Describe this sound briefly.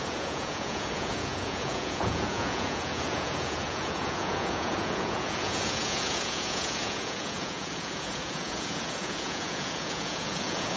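WashTec roll-over car wash running: a steady hiss of water spraying and spinning brushes washing a car, over a low hum from the machine.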